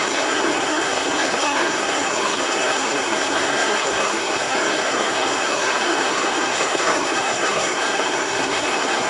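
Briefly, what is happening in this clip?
Kingston engine lathe turning a flat belt pulley at about 315 RPM under power feed, taking a roughing cut: a steady whine of several held tones over the hiss of the cut.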